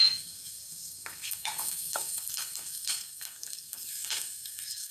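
Chopped green chillies sizzling and crackling in hot oil in a nonstick wok while a wooden spatula stirs them. A single loud sharp pop comes just after the start, then scattered spits and crackles over a steady sizzle.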